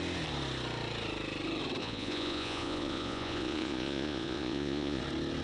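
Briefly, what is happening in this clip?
KTM 350 EXC-F single-cylinder four-stroke dirt bike engine running continuously while being ridden.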